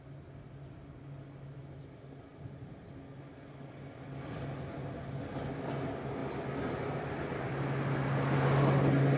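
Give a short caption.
Manx Electric Railway No. 34's diesel engine running steadily with a low hum as the locomotive approaches hauling a tramcar. The engine and running noise grow louder as it nears.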